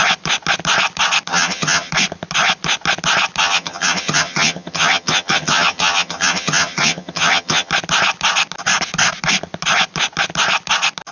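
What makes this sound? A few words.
pen writing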